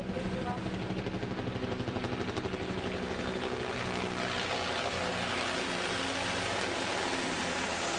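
Three helicopters, including Maritime Self-Defense Force SH-60s, flying low overhead in formation. The rotor beat pulses rapidly at first, then merges into a steadier rotor and turbine noise as they pass overhead.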